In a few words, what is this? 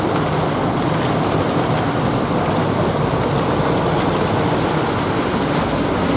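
ship engine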